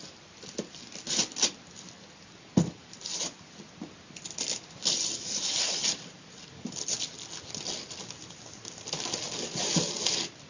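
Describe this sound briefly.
Wrapping paper being torn and crinkled off a gift in short, irregular bursts.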